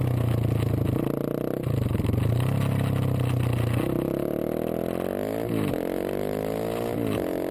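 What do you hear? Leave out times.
KTM 690 SMC supermoto's single-cylinder engine under hard acceleration and braking: the pitch climbs through the gears.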